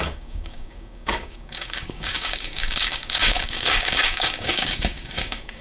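A trading card pack's wrapper being torn open and crinkled by hand: scattered handling clicks, then a crackling rush of tearing and crinkling from about a second in, loudest around the middle, easing off near the end.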